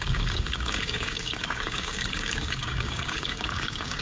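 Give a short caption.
Water running and trickling steadily in a garden stream.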